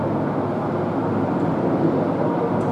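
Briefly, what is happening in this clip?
Steady, fairly loud room noise with no speech, a constant rushing hum.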